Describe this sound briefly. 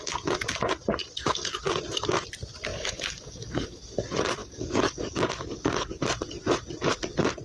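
Powdery ice dusted with matcha powder being bitten off a metal spoon and chewed close to the microphone: dense, rapid crunching and crackling throughout.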